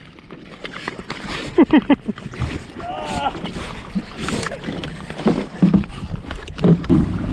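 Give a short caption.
Water lapping and sloshing against a drifting jet ski, with wind on the microphone.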